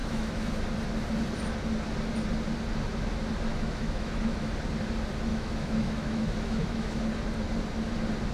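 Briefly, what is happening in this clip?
Steady cabin noise of a Hong Kong–Zhuhai–Macau Bridge shuttle bus at cruising speed: an even engine and road drone with a constant low hum that does not change.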